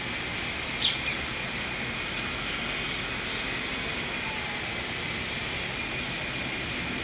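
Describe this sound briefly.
Steady outdoor drone of insects, with a handful of short, high bird chirps scattered through the first two-thirds.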